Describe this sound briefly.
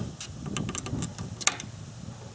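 Plastic clicks and rubbing as a fuel-line disconnect tool is pressed into a fuel-line quick connector on a fuel pump assembly and the line is worked loose.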